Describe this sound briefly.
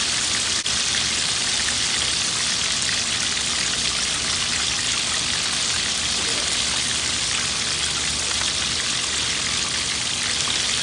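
Chicken drumsticks deep-frying in a wok of hot oil, giving a steady sizzle.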